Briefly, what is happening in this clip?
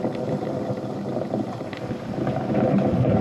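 Pile of burning sneakers crackling as it burns.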